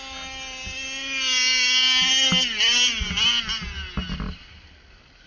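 Radio-controlled truck's motor running under throttle as it drives across snow: the pitch climbs at the start, holds steady, wavers up and down, and fades away about four seconds in.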